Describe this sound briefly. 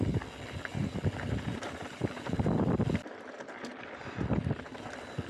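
Mountain bike riding fast down a dirt and rock forest trail: tyres rolling over stones and roots with irregular knocks and rattles from the bike at each bump, over steady wind rush on the microphone.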